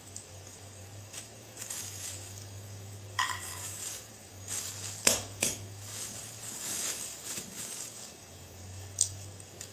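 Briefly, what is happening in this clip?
Walnuts being shelled by hand over a plastic bag: irregular small cracks and clicks of shell and a metal tool, with the plastic bag crinkling now and then.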